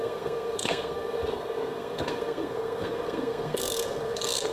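Penn International 80 wide reel fitted with a Hooker Electric drive being disengaged by hand. A sharp click comes about a second in, then three short rasping bursts from the reel's mechanism near the end, over a steady hum.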